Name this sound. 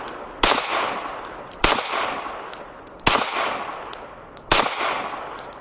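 pistol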